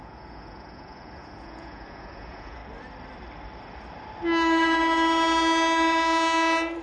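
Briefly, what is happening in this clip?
Indian Railways electric locomotive approaching at speed: a rumble building slowly.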